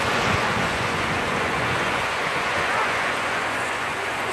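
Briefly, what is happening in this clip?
Small sea waves breaking and washing up over a sand beach, a steady, even rush of surf.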